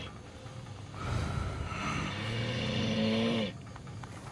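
A man growling low in his throat like an animal: a short growl at the start, then a longer, louder one of about two and a half seconds that stops abruptly. It comes from a team member in a trance-like state, taken to be voicing a spirit guarding the place.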